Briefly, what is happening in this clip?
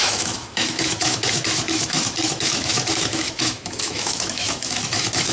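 Wire whisk beating semolina into egg batter in a stainless steel bowl, its wires clicking against the metal in rapid strokes with a few short breaks.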